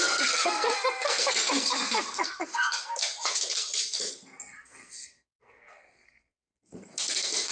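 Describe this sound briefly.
A dog whining and yipping excitedly while chasing a laser dot, with claws clicking and scrabbling on a laminate floor.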